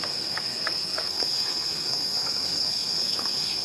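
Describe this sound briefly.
Steady high-pitched drone of insects.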